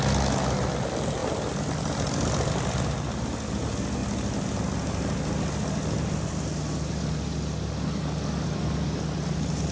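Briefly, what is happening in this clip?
Go Devil surface-drive mud boat motor running steadily under way, heard from aboard the boat.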